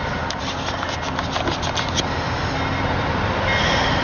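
Amtrak passenger train moving along the track next to the platform, a steady low rumble with a run of light sharp clicks between about half a second and two seconds in.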